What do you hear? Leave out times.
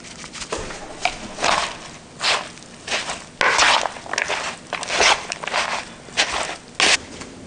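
Kitchen cooking sounds: a run of light taps and knocks.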